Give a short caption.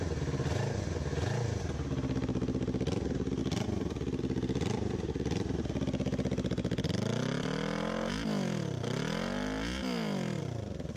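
Kawasaki Ninja 400's parallel-twin engine running and being revved repeatedly in neutral through a homemade exhaust muffler made from a Red Bull can. The revs rise and fall over and over.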